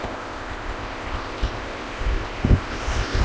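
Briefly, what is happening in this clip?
Water rushing over a low river weir, a steady hiss.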